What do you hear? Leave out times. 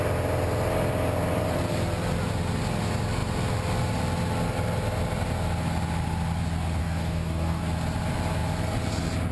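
Single-engine piston airplane's engine and propeller running steadily in flight, a constant drone heard from inside the cabin.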